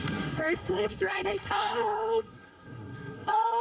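Excited, high-pitched wordless vocal exclamations, twice, with a pause between, over a rushing noise that is strongest at the start.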